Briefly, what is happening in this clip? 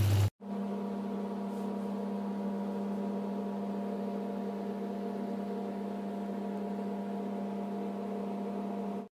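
Sardine and tomato sauce simmering in a frying pan: a steady bubbling hiss over a loud low hum.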